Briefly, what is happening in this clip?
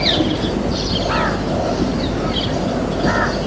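Birds chirping: many short, quick calls that sweep downward in pitch, with a few lower calls now and then, over a steady low background noise.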